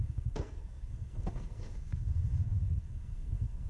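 A steady low rumble, with a few light clicks and crinkles of plastic blister-pack toy packaging being handled and set down.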